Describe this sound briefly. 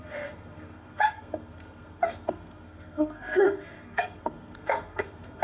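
Rapid stifled sneezes from a woman holding her nose pinched shut, brought on by allergies.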